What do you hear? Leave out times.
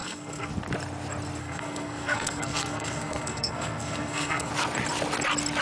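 Dogs at rough play.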